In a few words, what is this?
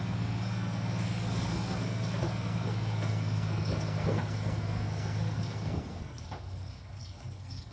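dump truck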